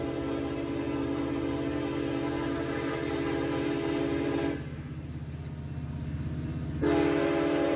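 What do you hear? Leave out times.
Nathan K5LLA five-chime air horn on a BNSF SD70ACe locomotive sounding two long blasts.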